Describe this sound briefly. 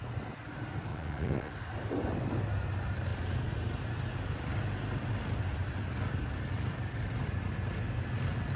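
ATV engines running while riding, with wind rumbling on the microphone.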